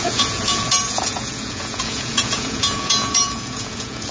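Eggs sizzling on a hot steel teppanyaki griddle, with scattered sharp clicks and scrapes of a metal spatula on the plate.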